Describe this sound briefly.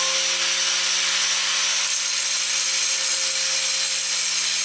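Angle grinder running at full speed with a steady whine, its disc grinding down the rounded-off end of a steel 24 mm socket to make it flat.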